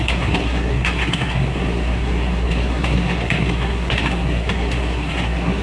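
Computer keyboard keys tapped slowly and irregularly, scattered single keystrokes, over a steady low electrical hum.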